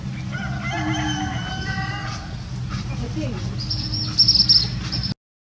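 Animal calls over a steady low hum: a drawn-out pitched call with several overtones about a second in, then a brief, loud, high chirping burst near the end.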